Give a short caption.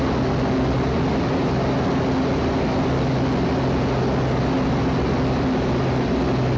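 Engine and propeller of a Van's RV-7 with a UL Power engine droning steadily, heard inside the cockpit in a steep descent, with the rush of airflow over the canopy.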